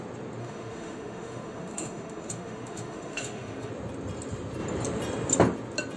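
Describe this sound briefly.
Bangles on the wrists clinking against each other and tapping the glass mixing bowl as hands mix and press dough: scattered light clinks.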